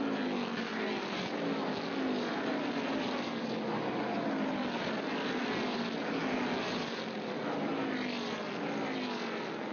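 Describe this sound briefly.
NASCAR stock cars racing past in a continuous stream, their V8 engines at high revs. Each car's pitch drops as it goes by, one after another.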